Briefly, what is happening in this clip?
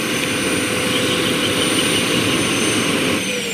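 PHT-3 model helicopter turbine running with a high whine over a steady rushing noise.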